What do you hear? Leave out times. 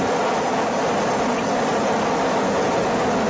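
Loud, steady drone of a helicopter's engine and rotor.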